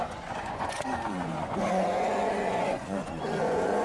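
Two brown bears roaring and growling at each other in a fight over food: loud, harsh calls that rise and fall in pitch.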